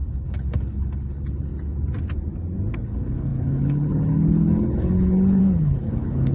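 Chery Tiggo 7 Pro's 1.6 turbo petrol engine heard from inside the cabin as the car pulls away. The engine note rises for about three seconds, then drops sharply near the end as the dual-clutch gearbox shifts up.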